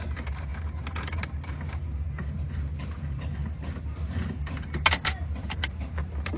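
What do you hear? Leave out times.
Small metallic clicks and clinks of a socket wrench with a long extension turning a dashboard bolt and knocking against the truck's metal dash.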